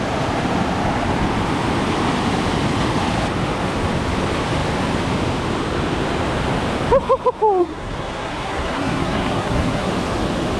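Steady rush of a waterfall, heard close up. A little past halfway, a few quick, loud voiced sounds cut in briefly over the water.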